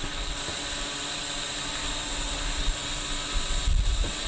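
Quadcopter drone hovering, its propellers giving a steady high whine, with some low rumbles near the end.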